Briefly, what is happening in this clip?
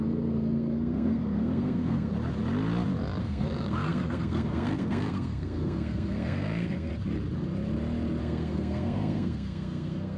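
Can-Am Renegade ATV engines revving up and down over and over as the quads churn through a deep mud hole.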